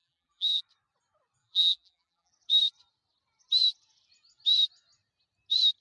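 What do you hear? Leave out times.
Grey francolin calling.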